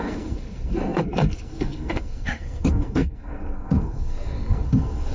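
Hard plastic clicks and knocks from a truck cab's centre-console storage bin being handled, its lid and parts opened and shut, about six sharp knocks in all, some in quick pairs.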